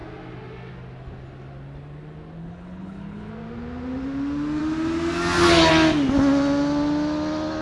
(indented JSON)
{
  "title": "Scarborough, UK - motorcycle road racing 2012 ...",
  "date": "2012-04-15 09:12:00",
  "description": "600cc practice ... Ian Watson Spring Cup ... Olivers Mount ... Scarborough ... binaural dummy head ... comes out the wrong way round and a bit loud ... grey breezy day ...",
  "latitude": "54.27",
  "longitude": "-0.41",
  "altitude": "147",
  "timezone": "Europe/London"
}